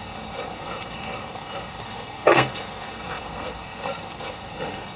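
One sharp click about two and a half seconds in as a front-panel control on a Realistic DX-160 communications receiver is worked. Otherwise very quiet, with a faint steady thin tone.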